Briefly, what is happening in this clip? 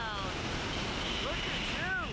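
Steady wind rushing over the camera's microphone during a descent under a tandem parachute canopy, with gliding voice-like pitches showing through it now and then.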